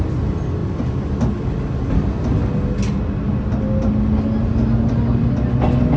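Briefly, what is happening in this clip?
Electric commuter train pulling away and accelerating.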